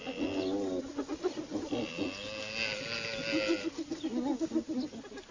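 Spotted hyenas calling as a pack, a run of overlapping excited giggling and yelping calls that waver and stutter in pitch.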